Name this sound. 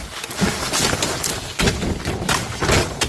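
knocks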